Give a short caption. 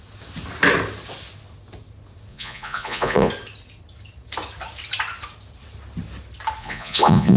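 Water splashing and sloshing in irregular bursts as fish are rinsed and handled in a basin, with a few sharp knocks.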